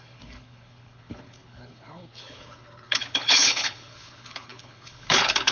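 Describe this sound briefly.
Steel tyre iron clanking and clinking against a tyre changer's mount head and an alloy wheel rim while a tyre is levered over the rim, in three bursts of metallic clinks.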